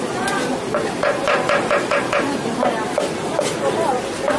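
A cleaver chopping green chili peppers in a metal wok: sharp knocks of the blade against the pan, a quick run of about five in the middle and a few scattered others, over a steady hiss.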